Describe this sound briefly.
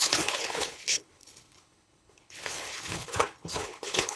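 Potting soil being scooped from a plastic tub with a small plastic pot and poured into a terracotta pot around a basil root ball: short, irregular scrapes and pours of loose soil with quiet gaps between.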